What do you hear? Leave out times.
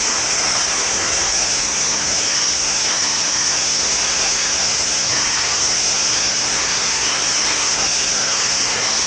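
Wind rushing over a camera microphone in skydiving freefall.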